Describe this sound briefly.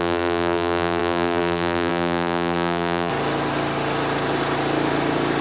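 Small gas engine of a Landworks compact wood chipper running steadily.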